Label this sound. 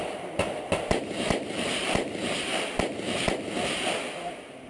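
rifle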